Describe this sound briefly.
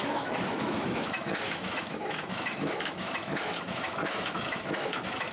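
Vintage stationary gas engines running, with a fast, regular clatter of firing and valve-gear beats.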